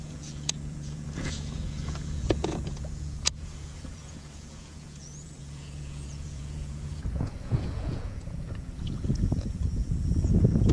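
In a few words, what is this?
trolling motor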